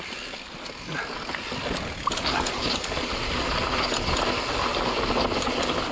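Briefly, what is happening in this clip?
Mountain bike riding fast down a rough dirt and rock trail: tyre noise and wind on the microphone, with constant clattering rattles from the bike over the bumps.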